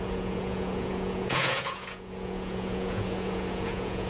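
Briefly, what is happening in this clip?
Sharp metal knocks and snaps as a screwdriver pries at a dishwasher motor's stator held in a bench vise and its copper windings are wrenched free. There are five loud strikes.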